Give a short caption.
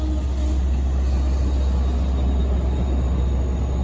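Long Island Rail Road push-pull train at a grade crossing.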